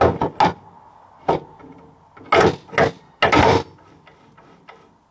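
Land Rover Series 2 front half shaft being slid by hand into the axle through the stub axle. It makes a string of short metal clunks and scrapes, and the loudest few come in quick succession about three and a half seconds in.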